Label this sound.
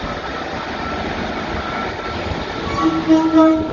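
train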